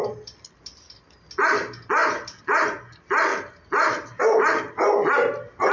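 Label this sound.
dog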